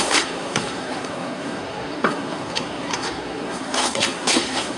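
Scattered sharp clicks and knocks of cast-iron pump parts as the air chamber of a Track C1 piston pump is rocked and worked loose by hand, the loudest knocks about four seconds in.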